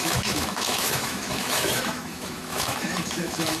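A dog pulling and tearing at gift wrapping with its mouth: irregular crinkling and ripping of paper, quieter for a moment in the middle.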